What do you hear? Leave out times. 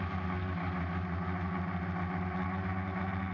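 Homemade quadcopter's four Turnigy 2217 1050kv brushless outrunner motors spinning 10-inch slow-fly propellers in flight, a steady low hum heard close up through the camera mounted on the frame.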